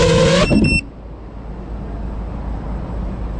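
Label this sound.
drone motors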